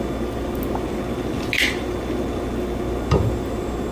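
Kitchen tongs lifting noodles from a bowl: one sharp click a little under two seconds in and a softer knock past the three-second mark, over quiet room tone.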